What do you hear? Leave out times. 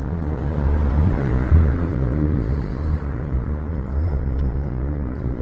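Steady low outdoor rumble of wind buffeting the microphone in strong wind, mixed with road traffic, with a faint low engine hum.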